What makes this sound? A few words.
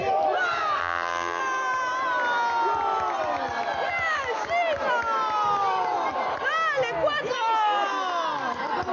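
crowd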